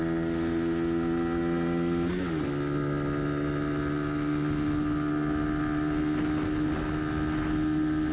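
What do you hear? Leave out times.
Suzuki Raider R150 motorcycle engine pulling hard under acceleration.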